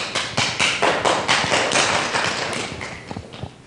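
Audience applauding, starting suddenly and fading away over about three seconds.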